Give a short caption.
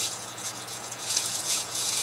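Deer feeding: faint, irregular crunching and rustling as they chew and nose through dry leaf litter, with scattered small clicks.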